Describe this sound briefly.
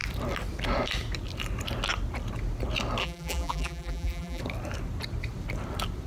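Close-up, quiet chewing of a wad of three pieces of bubblegum.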